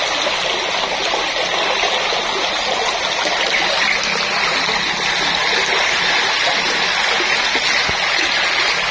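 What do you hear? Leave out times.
Shallow river running steadily over stones in a riffle: a continuous rushing of water.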